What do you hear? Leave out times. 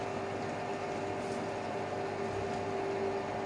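Ward 3A capstan lathe running while it drills deep into a bush, with coolant pouring over the drill: a steady whine over an even liquid hiss.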